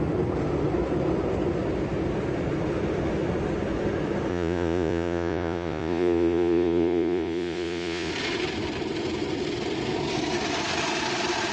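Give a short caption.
Automatic car wash machinery running with a steady whir.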